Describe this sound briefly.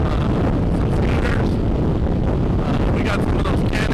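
Loud, distorted wind buffeting on the microphone of a riding dirt bike, with the Yamaha WR450F's engine beneath it at road speed.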